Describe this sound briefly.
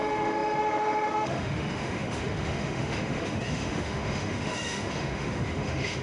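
A passenger train hauled by an Alco RS8 diesel locomotive, heard from aboard: a steady rumble and rattle of the train running on the rails.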